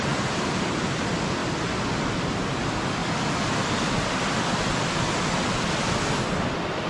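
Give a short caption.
Waterfall water rushing in a steady, unbroken hiss.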